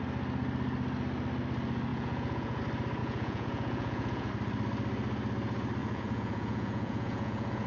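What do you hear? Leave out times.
Wheel Horse C-160 garden tractor's Kohler single-cylinder engine idling steadily, with no revving.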